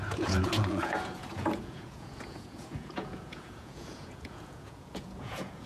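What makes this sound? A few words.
voice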